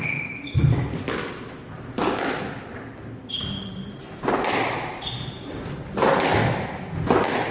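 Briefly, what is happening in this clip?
Squash rally.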